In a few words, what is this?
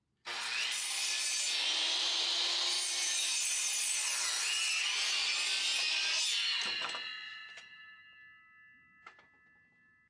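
miter saw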